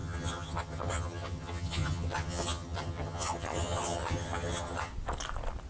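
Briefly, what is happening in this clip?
Close-miked chewing of a shawarma wrap: irregular crunches and wet mouth clicks, one after another.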